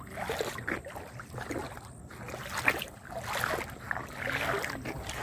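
Shallow stream flowing over a stony bed, with irregular trickling and splashing.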